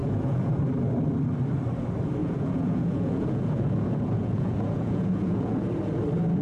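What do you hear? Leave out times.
F-15 Eagle's twin turbofan jet engines in afterburner during a steep departure climb.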